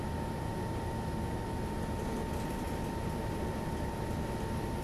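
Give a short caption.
Hino Blue Ribbon HT bus's 9.9-litre M10U diesel engine idling while the bus stands still, heard from inside the cabin.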